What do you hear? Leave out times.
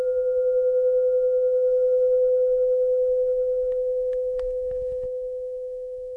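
A long ringing bell tone.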